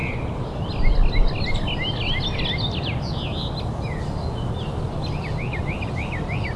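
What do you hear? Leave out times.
A chorus of wild songbirds chirping and trilling continuously, several birds overlapping, over a low steady rumble.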